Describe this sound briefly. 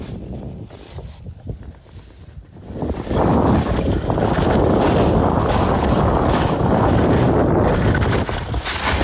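Wind rushing over the microphone with skis scraping and hissing over packed snow during a ski run.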